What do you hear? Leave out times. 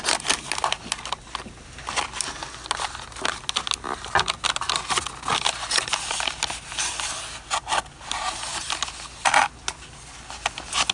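Cardboard candy boxes with clear plastic windows being handled close up: crinkling, tapping and scraping.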